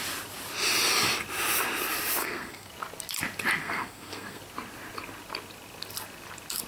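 A person chewing a mouthful of Emmentaler cheese, with soft wet mouth sounds and a few short clicks. Near the end there is a sharp click as he bites into the block again.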